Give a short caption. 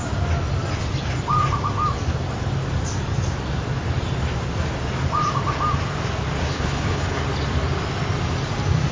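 Zebra dove calling.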